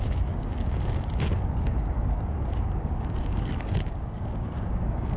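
A clear plastic bag crinkling and rustling as it is handled and opened, with a few sharper crackles, over a steady low rumble.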